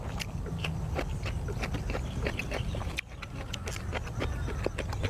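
Close-up chewing and wet mouth clicks while eating, getting denser near the end as a crunchy green vegetable is bitten, over a steady low rumble.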